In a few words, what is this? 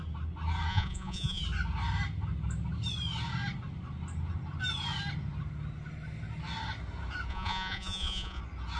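chicken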